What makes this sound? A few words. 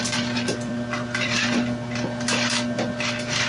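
basket weaving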